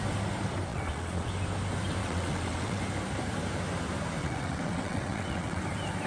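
Large crawler bulldozer's diesel engine running hard with a steady low drone and dense clatter as the blade pushes a pile of soil. It cuts off suddenly near the end, where a short steady beep follows.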